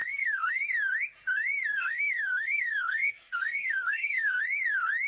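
Superb lyrebird mimicking a car alarm: a whistle sweeping up and down in pitch about three times a second, in phrases broken by short pauses.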